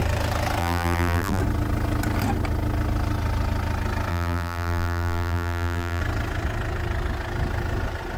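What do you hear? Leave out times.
Kubota U55-4 mini excavator's four-cylinder diesel engine idling steadily.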